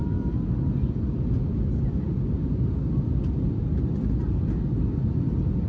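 Steady low rumble of an Airbus A320-200's cabin noise in flight, engines and airflow heard from a window seat over the wing as the plane descends.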